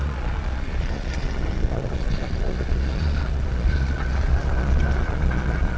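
Car driving over snow-covered ice, heard from inside the cabin: a steady low engine and tyre rumble, with wind noise from the open side window.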